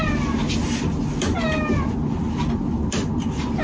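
A domestic cat meowing three times. Each meow slides down in pitch. Two sharp clicks fall between the meows.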